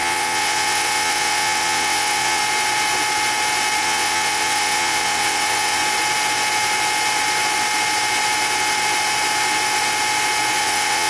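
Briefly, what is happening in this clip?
Old home-movie film projector running: a steady mechanical whir and rattle with a constant high tone that holds without change.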